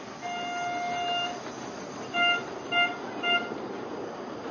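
Narrow-gauge steam locomotive's whistle: one long blast, then three short toots about half a second apart.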